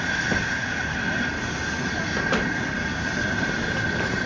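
RhB G4/5 narrow-gauge steam locomotive no. 107 giving off a steady, high-pitched hissing note over a low rumble, with a single sharp click about two and a half seconds in.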